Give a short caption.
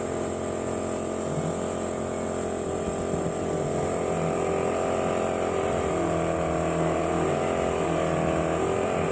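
Compressed-air paint spray gun hissing steadily, with an air compressor running, as yellow paint is sprayed.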